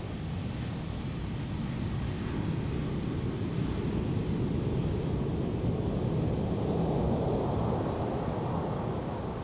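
Ocean surf breaking and washing up a sandy beach, one wave swelling to its loudest about two-thirds of the way through and then easing off.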